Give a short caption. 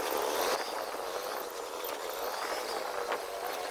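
Motorcycle engine running on the move, with wind rumble on the microphone.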